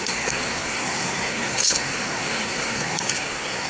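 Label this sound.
LEGO bricks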